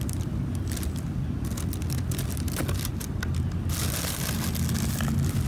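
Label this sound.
rustling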